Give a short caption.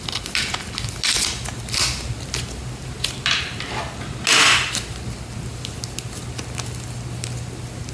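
Soft modelling clay being peeled out of a plastic mould: sticky tearing and crackling with small clicks from the plastic.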